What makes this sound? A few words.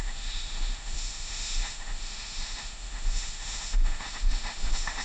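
footsteps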